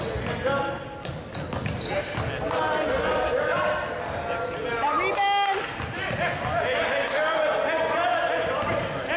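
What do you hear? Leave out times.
A basketball bouncing and being dribbled on a hardwood gym floor during a game, repeated knocks, mixed with shouts and chatter from players and spectators in a large gym.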